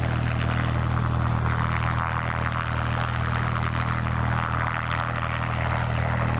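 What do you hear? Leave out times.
Bell 206 JetRanger helicopter hovering.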